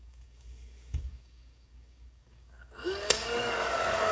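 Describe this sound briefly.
Ridgid 18-volt cordless caulk gun being handled: a run of light plastic clicks and a low knock.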